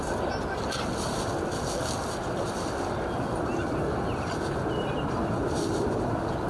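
Steady outdoor background noise on a soccer field, with two sharp knocks: a small one as it begins and a louder one about a second in. A few faint bird chirps come later.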